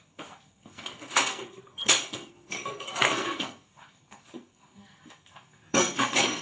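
Dishes and kitchen items being handled and moved about on a counter, in a series of short, irregular clattering noises, the loudest a little after five and a half seconds in.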